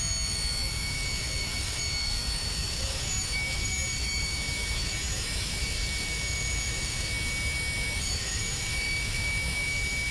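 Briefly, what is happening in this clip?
Router in a router table starting up.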